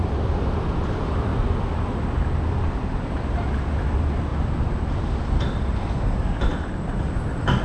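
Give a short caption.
City street traffic heard from a moving scooter: a steady low rumble of wind and road noise.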